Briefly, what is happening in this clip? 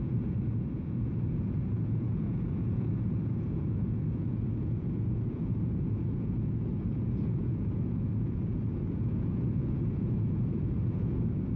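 Steady low rumble of engine and airflow noise inside an airliner's passenger cabin as it descends to land.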